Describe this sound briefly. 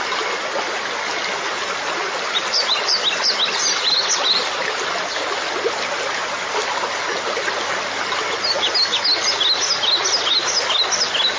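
Steady running water of a stream.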